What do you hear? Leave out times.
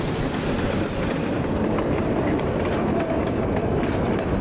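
Steam train running past at speed: a loud, steady rush of noise with sharp wheel-on-rail clicks.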